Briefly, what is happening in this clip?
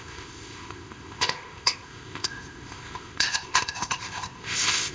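Metal camping pot and utensil clinking against each other and being set down on a small wooden table: a couple of sharp knocks.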